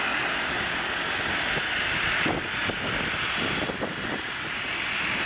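Boeing 737-800's twin CFM56-7B turbofan engines as the jet climbs away after takeoff: a steady jet roar, turning uneven with low rumbles about midway.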